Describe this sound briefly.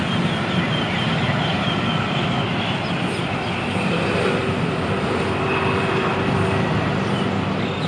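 Steady drone of the EM120N track-inspection car's diesel engine as the car rolls slowly toward the listener.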